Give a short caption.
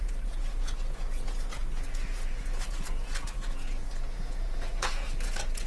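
A cardboard trading-card hobby box being torn open by hand and its packs pulled out: sharp cardboard snaps and tearing a few times, with crinkling of packaging in between.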